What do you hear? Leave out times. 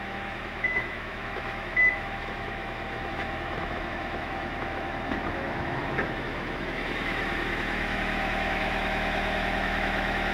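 A 2011 Toyota Corolla's four-cylinder engine idling steadily, which sounds normal to the owner.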